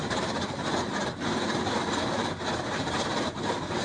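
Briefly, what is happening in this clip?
Excavator-mounted MH100 hydraulic chain trencher digging a trench, its cutting chain grinding through the ground over the steady running of the excavator's engine and hydraulics.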